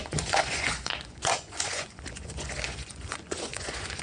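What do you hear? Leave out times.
Hands squishing, stretching and pressing glossy slime: sticky crackling and sharp pops as trapped air bursts, coming in irregular bursts with short quiet pauses.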